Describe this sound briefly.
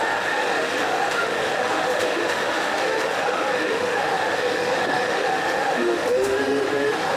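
Indistinct background voices, too faint or muffled to make out words, over steady room noise.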